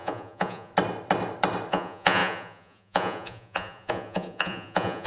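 Marble pestle pounding mint, garlic, ginger and dried pomegranate seeds in a marble mortar, with a steady rhythm of about three dull knocks a second. The pounding pauses briefly a little under halfway through and then resumes.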